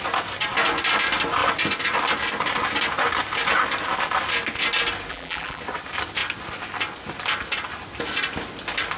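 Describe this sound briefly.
Sunflower seeds being rubbed and picked by hand out of dried sunflower heads: a dense, irregular crackling rustle with seeds pattering onto a cloth-covered table.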